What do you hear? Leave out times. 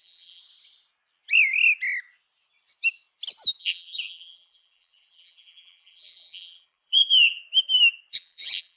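Male grey-winged blackbird singing.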